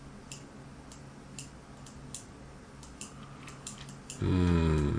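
Scattered computer-mouse clicks, a dozen or so at irregular intervals, over a low steady hum. About four and a half seconds in comes the loudest sound: a short wordless voiced 'hmm' from a man, falling slightly in pitch.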